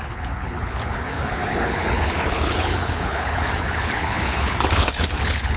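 A car passing on the road, its tyre and engine noise swelling over a few seconds, with a few light knocks near the end.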